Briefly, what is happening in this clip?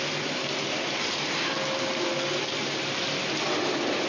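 Pisces FR 75 trout filleting machine running: a steady wash of running water with a machine hum underneath.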